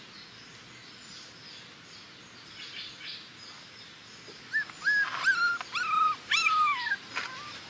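Puppies whimpering: about six short, high whines, each falling slightly at the end, starting about four and a half seconds in.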